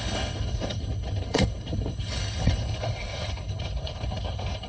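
Keys jangling with small clicks inside a parked car's cabin, one sharp loud click about one and a half seconds in, over a low steady rumble.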